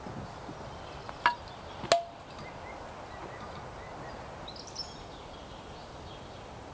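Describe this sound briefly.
Scattered knocks and taps of tools against peeled wooden posts while the posts are set and levelled.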